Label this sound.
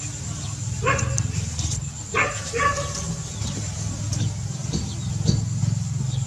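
animal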